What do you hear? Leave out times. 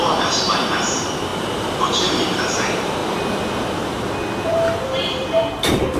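Inside a JR East E235 series motor car while it runs.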